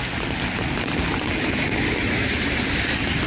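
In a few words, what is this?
siren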